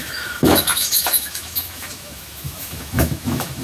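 A single sharp thump about half a second in as an object is put down, followed by faint rustling and handling noises while instruments are being moved.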